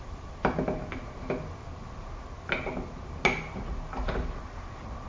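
Steel rotary table being set down and seated by hand on the milling machine's support: light metal clinks and knocks in two short clusters, about half a second in and again around two and a half to three and a half seconds in, some with a brief ring.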